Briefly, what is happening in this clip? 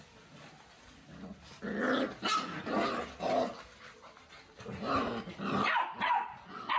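Bhotiya and Labrador puppies barking and yipping as they play-fight.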